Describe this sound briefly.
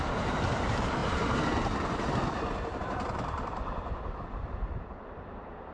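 Amtrak P42DC locomotive's horn sounding a long blast, a short one, and a final long blast, the crossing-signal pattern.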